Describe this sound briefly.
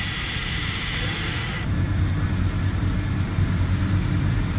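A WFL M60 Millturn CNC machine cutting metal, a steady machining noise.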